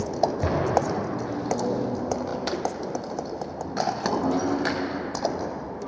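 Table tennis balls clicking off bats and the table in a multiball drill: sharp, irregular ticks, about one or two a second.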